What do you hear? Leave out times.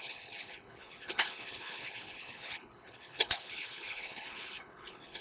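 Automatic Electric payphone's rotary dial being turned and let spin back, digit after digit.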